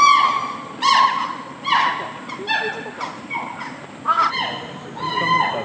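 A chimpanzee screaming over and over, about one loud call a second, each call sliding down in pitch.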